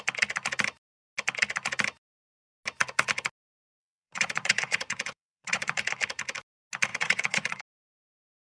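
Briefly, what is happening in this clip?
Computer keyboard typing.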